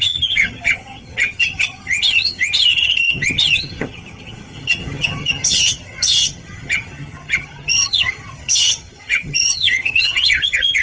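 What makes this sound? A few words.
magpie-robin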